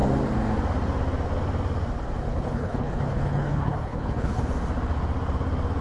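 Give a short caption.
Kawasaki Z400 parallel-twin engine running while the bike is ridden.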